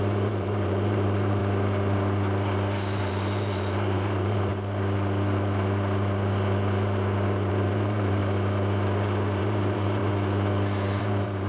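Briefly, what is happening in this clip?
Milling machine spindle running steadily with a low, even hum while an edge finder turns in it, locating the edges of a steel block. A few short, faint scratchy sounds rise over the hum now and then.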